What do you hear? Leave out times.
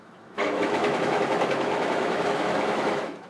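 Brother 1034D overlocker (serger) running as it stitches a straight edge, in three runs.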